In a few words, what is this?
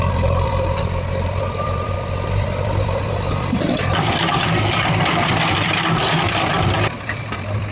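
pouring sand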